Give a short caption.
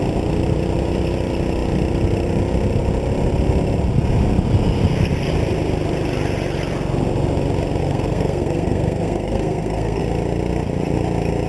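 Go-kart engine heard onboard, its pitch rising and falling again and again as the kart accelerates down the straights and lifts for the corners of a lap.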